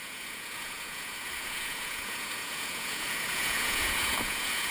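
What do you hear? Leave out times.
Whitewater rushing around a kayak running a rapid, with paddle strokes splashing in the current.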